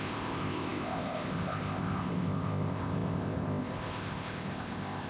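Pure stock race car engine running hard under racing load, heard from inside the cockpit. Its note drops about a second in, then picks up again around three and a half seconds in.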